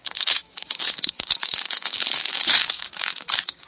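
Plastic snack wrapper being crinkled and torn open by hand, an irregular run of crackles.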